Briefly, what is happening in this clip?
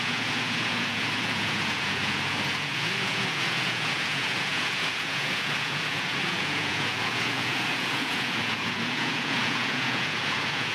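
ACE 4×4 backhoe loader's diesel engine running as the machine drives and works, its pitch rising and falling, under a loud, steady hiss.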